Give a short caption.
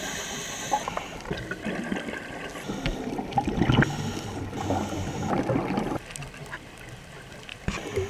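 Underwater sound picked up through a camera's waterproof housing: water noise with irregular crackling clicks and gurgling bubble bursts from scuba regulator exhaust.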